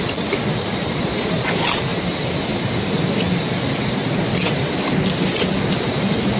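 Steady high-pitched insect drone, with a handful of short, sharp crackles and rustles scattered through; the loudest come about one and a half seconds in and near four and a half seconds in.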